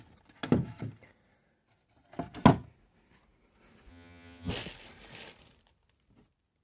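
Handling noise of a plastic reptile rack tub being opened: a few knocks and clunks, the loudest about three seconds in, then a short scraping rustle about five seconds in.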